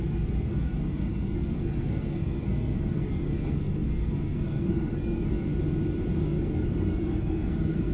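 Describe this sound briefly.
Cabin noise of a Boeing 737-800 taxiing, heard from a window seat over the wing: a steady rumble from its CFM56 engines and rolling gear.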